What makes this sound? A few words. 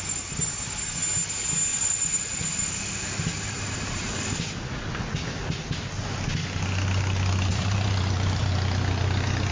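engine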